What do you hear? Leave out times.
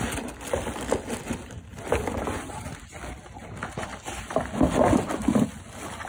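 A dog nosing and digging through a cardboard box stuffed with plastic bags, bubble wrap and packaging to find hidden kibble: irregular rustling and crinkling of plastic, with sharp crackles and knocks.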